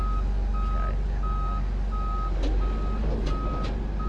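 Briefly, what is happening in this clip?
Reversing alarm beeping in a steady run of evenly spaced beeps, over the low, steady running of the engine of the heavy vehicle backing a large grain mother bin trailer.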